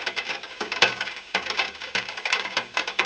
Siaudiniai, Lithuania, raining on mound sign
contact microphone on a mound-sign
5 May 2012